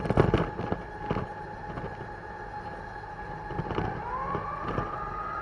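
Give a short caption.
Emergency siren in a slow wail.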